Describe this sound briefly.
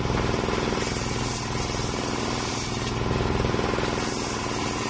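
Homemade table-mounted circular saw running steadily while it rips a waru (sea hibiscus) log into slabs and boards.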